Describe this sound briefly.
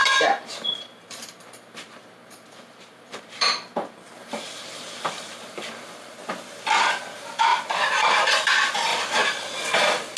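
Kitchen clatter of dishes and metal utensils: scattered clinks and clanks.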